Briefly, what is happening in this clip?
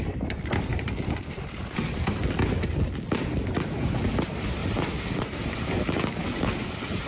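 Aerial fireworks display: a dense, rapid run of bursting shells, sharp bangs and booms with crackling between them.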